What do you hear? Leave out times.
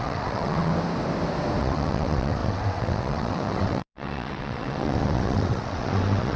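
Steady rush of water from a FlowRider surf simulator, its pumped sheet of water pouring up the ramp.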